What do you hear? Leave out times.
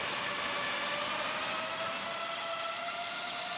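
Container freight train behind an MZ diesel-electric locomotive running past slowly as it pulls in to stop.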